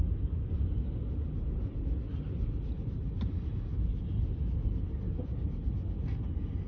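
Freight train of tank cars rolling past: a steady low rumble of steel wheels on the rails, with a couple of faint sharp clicks.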